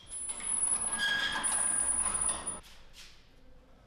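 Metal barred grille door being pushed open: a long scraping squeal of metal, lasting about two and a half seconds and stopping abruptly.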